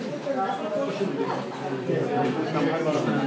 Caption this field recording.
Lots of laughter - people are happy because the sun came out first time this winter.